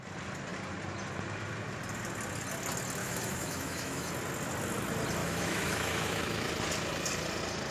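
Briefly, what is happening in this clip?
Outdoor street ambience.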